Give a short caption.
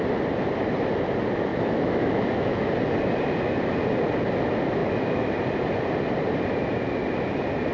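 Motorcycle on the move: a steady, unbroken rush of wind and engine noise.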